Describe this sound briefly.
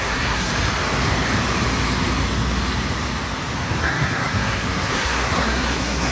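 Steady noise of traffic on a wet city street, with wind buffeting the microphone.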